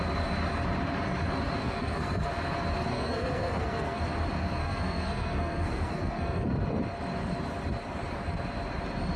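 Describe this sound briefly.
G class diesel locomotives running slowly under load, a steady engine rumble with a few metallic clanks from the train.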